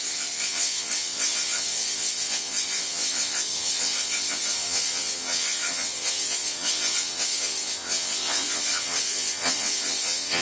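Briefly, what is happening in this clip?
Chopped Chinese sausage and raw glutinous rice sizzling in a steel wok in the sausage's own rendered fat, stirred and tossed with a metal spatula that scrapes and clicks against the pan.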